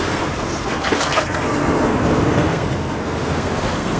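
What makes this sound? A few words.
ocean waves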